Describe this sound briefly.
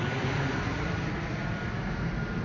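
Jet airliner's engines passing low overhead and climbing away after takeoff.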